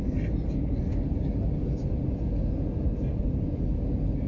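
Steady low rumble of engine and airflow noise heard inside the cabin of an Airbus A320 airliner descending toward landing.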